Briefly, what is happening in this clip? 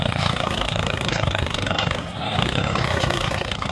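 Heavy engine running steadily, a truck or excavator engine sound for a toy tracked excavator crawling onto a ramp.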